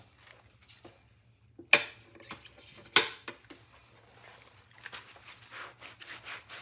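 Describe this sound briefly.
Dishwashing by hand in a soapy stainless-steel sink: rubber-gloved hands scrub ceramic plates with a sponge.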